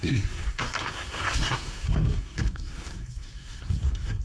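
Scattered light metallic clinks and rattles with a few dull knocks, from handling metal fasteners and wooden framing lumber by hand.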